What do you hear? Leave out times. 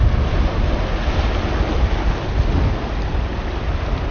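Small waves washing onto a rocky, sandy shore, with wind rumbling on the microphone.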